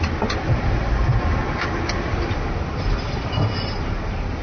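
Four sharp metal clinks in the first two seconds over a steady low rumble of street traffic, with a brief rasping scrape a little after three and a half seconds.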